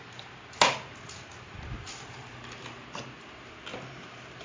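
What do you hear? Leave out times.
Cardboard gift boxes being handled.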